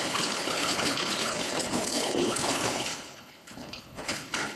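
Fast, dense clattering and rattling that fades briefly about three seconds in, then starts again.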